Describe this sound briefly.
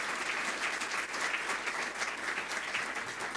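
Audience applauding.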